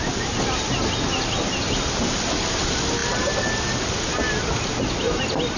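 Outdoor ambience: a steady hiss of background noise with small birds chirping faintly now and then, and a single sharp click about five and a half seconds in.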